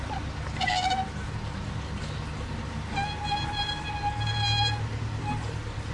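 Two horn honks, a short one about a second in and a longer steady one of nearly two seconds around the middle, over the steady hum and water trickle of an aquarium filter.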